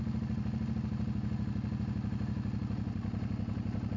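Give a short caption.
A 2008 Suzuki V-Strom 650's V-twin, fitted with a Delkevic exhaust, is started.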